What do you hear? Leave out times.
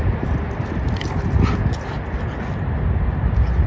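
A corgi and a golden retriever play-fighting.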